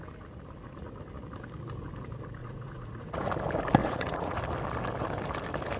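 Khichdi boiling in an aluminium pot, a steady bubbling that grows much louder about three seconds in. A single sharp clink of a ladle against the pot follows about half a second later.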